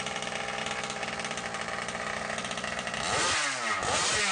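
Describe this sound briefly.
Small two-stroke gas engine of a modded 1/5-scale HPI Baja 5T RC truck idling steadily.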